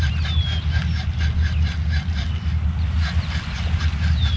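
Spinning reel being cranked, giving a rhythmic ticking of about five or six ticks a second over a low steady rumble. A short falling bird call sounds about half a second in and again near the end.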